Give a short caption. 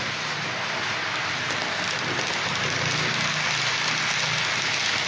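H0-scale model train, a Vectron locomotive hauling tank wagons, rolling along the track: a rushing rattle of metal wheels on rails with fine rapid clicks.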